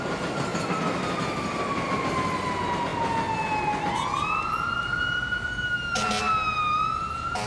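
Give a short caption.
A siren wailing over a steady wash of street noise.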